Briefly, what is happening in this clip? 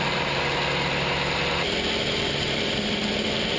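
Hawker Sea Fury's piston engine running at high power with airflow noise, as heard from cameras in and on the aircraft.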